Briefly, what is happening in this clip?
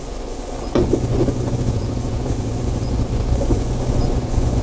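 A car's engine hum heard from inside the cabin, with two sharp clicks.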